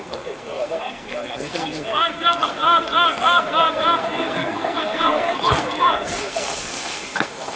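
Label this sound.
voices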